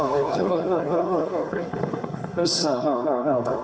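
A man's voice amplified through a karaoke microphone into a loudspeaker, smeared and repeated by the amplifier board's DSP echo effect, with no feedback howl even at maximum mic level.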